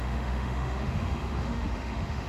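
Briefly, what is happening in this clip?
JR Shikoku KiHa 32 diesel railcar pulling away from the station.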